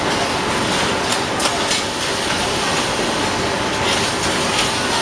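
Steady machine din of an automatic washing-powder bag filling and packing line running, with scattered sharp clicks and clacks from its mechanism.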